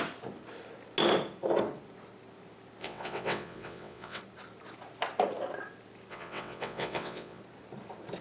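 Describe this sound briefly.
Steel lathe-chuck back plate and 3-jaw chuck being handled and fitted together by hand: a series of sharp metal clinks and knocks.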